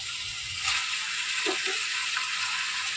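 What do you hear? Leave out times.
Onion-and-capsicum masala sizzling in a kadai as chunks of cut idli are dropped in off a slotted spoon, with a few soft knocks of the spoon against the pan.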